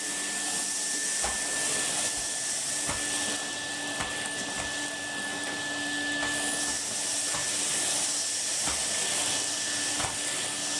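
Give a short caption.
Numatic Henry cylinder vacuum cleaner running steadily with a constant motor whine, its floor tool worked back and forth over a carpet, with scattered light knocks and clicks.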